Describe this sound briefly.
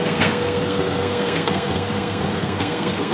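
Foundry shop background noise.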